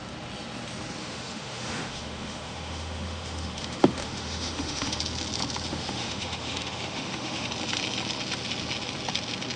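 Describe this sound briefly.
Can of expanding spray foam being dispensed through its straw nozzle.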